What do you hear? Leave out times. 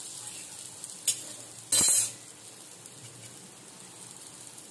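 Egg paratha frying in ghee on a cast-iron tawa, a steady faint sizzle. A couple of sharp clicks come early.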